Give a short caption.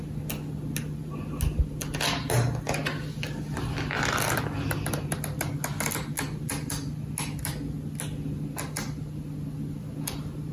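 Pages of a glossy magazine being handled and flipped by hand: soft paper rustles and many sharp ticks from the page edges.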